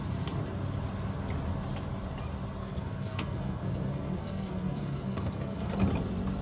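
Fuel dispenser pump running during refuelling: a steady low hum with a faint high whine and a few clicks from the nozzle. It cuts off abruptly at the very end, as the pump stops.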